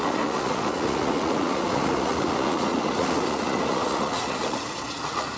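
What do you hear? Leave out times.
A CC201 diesel-electric locomotive hauling passenger coaches approaches and passes close by at speed.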